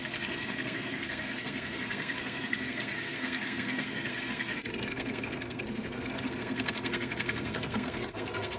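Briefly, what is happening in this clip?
Wood lathe running while a bowl gouge cuts the inside of a green ambrosia maple bowl, a steady motor hum under the hiss and chatter of the cut.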